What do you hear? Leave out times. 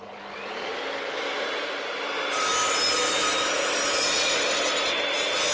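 Evolution Rage sliding mitre saw motor starting and spinning up.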